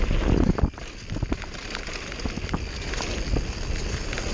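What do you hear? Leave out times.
Wind buffeting the microphone of a camera riding on a downhill mountain bike at speed, over the tyres rolling on a dirt trail. The bike rattles and knocks at frequent, irregular intervals as it runs over bumps.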